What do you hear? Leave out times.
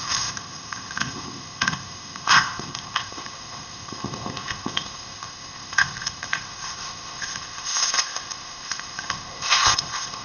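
Small metal clicks, taps and scrapes as a coil spring is worked by hand into a 200-4R transmission's aluminium front-pump housing, with short rustles in between.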